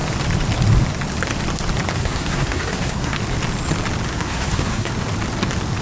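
Light rain pattering: a soft steady hiss with scattered small drip ticks.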